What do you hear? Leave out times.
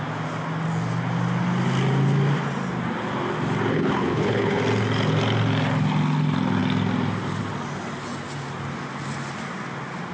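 A passing motor vehicle's engine.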